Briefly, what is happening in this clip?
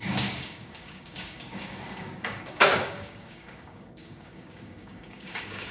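Kitchen-counter handling noises as raw meat is worked out of its plastic packaging: low rustling.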